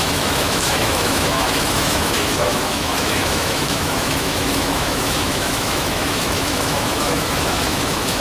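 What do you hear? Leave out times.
Steady rain falling on wet decking and pavement.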